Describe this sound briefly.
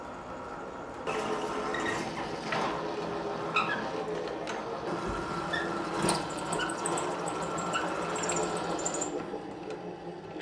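A few sharp knocks and clicks of metal tubing being handled.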